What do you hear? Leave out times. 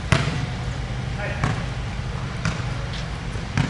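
A basketball bouncing on a concrete court floor.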